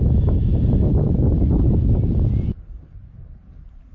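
Wind blowing hard on the microphone, a loud deep rushing noise that stops suddenly about two thirds of the way through, leaving only a faint wind.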